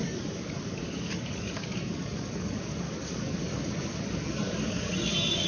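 Steady outdoor background rumble and hiss. About five seconds in, a high, even buzz joins it.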